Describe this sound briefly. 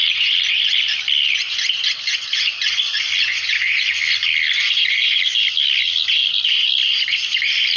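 Swiftlet calls: a dense, unbroken chatter of rapid high chirps and twitters. This is the swiftlet lure sound played to draw the birds to a nest house.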